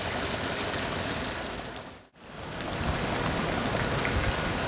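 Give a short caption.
Small waves lapping at the lake's edge over a steady outdoor hiss, with a few faint high ticks.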